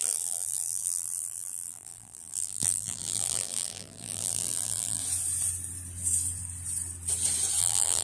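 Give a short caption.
Gutter guard brush on an extension pole scraping along the gutter guard mesh and shingles, pushing off clumps of dry pine straw: repeated strokes of scraping and rustling with many short clicks.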